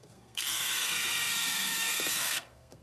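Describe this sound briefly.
Bosch 18-volt cordless drill boring a pilot hole into a wooden block with a small bit, run in three steady high-pitched spurts with short pauses between them. The hole is pre-drilled so the screw will not split the wood.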